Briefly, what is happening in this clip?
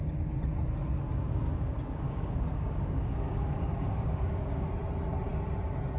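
Steady road noise inside a delivery van's cab cruising at highway speed: a continuous rush of tyre and wind noise over a low engine drone.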